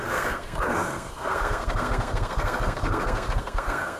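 A motorcycle engine idling with an even low putter. Over it runs a hiss that swells about twice a second.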